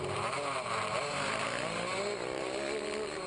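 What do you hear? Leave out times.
Yamaha YZ125 two-stroke single-cylinder dirt bike engine riding hard, its revs climbing and dropping again and again as it shifts and works the throttle.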